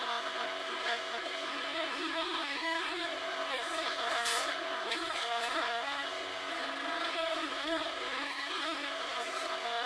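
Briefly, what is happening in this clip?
Milling machine running steadily, a constant mechanical hum made of several steady pitches.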